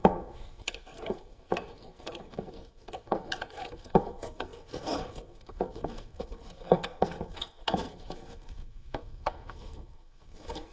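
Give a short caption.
Metal brake parts handled by hand on a workbench: a rear brake caliper carrier, hub, washers and bolts clink, knock and scrape together as the carrier is fitted with spacer washers.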